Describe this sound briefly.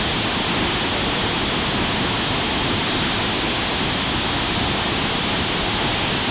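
Tortum Waterfall's falling water, heard close up: a loud, unbroken rushing hiss that holds steady throughout.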